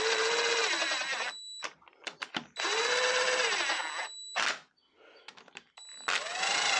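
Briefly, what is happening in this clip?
DeWalt XR cordless power driver spinning 13 mm bolts down into a Vauxhall F17 gearbox casing.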